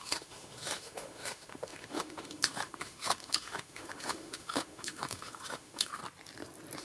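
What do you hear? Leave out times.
Close-miked chewing and biting on chicken feet: irregular sharp clicks throughout.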